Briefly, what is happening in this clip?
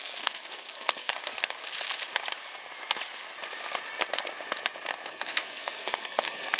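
Fireworks all around: a dense, unbroken crackle of firecrackers (Böller) and rocket bursts, some near and some far.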